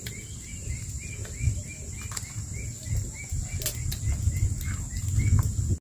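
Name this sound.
bird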